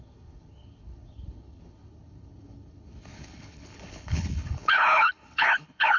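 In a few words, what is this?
dog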